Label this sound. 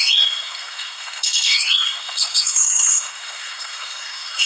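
bird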